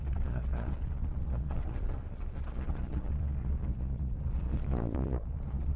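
Wind buffeting the microphone on a fast e-mountain-bike descent, over the rumble of tyres on a dirt trail, with the bike knocking and rattling over bumps. A louder rough rush comes about four and a half seconds in.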